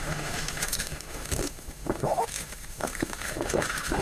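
Close-miked chewing of a mouthful of chili cheese dog: soft, wet mouth sounds with a few small clicks.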